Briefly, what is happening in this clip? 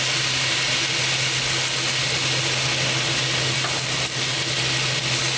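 Rice noodle rolls and bean sprouts sizzling in a carbon-steel wok over a gas flame while a metal wok spatula scrapes and turns them.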